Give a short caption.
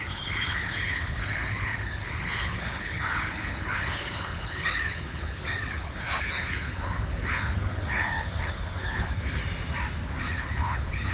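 Crows cawing, many short calls overlapping throughout, over a steady low rumble.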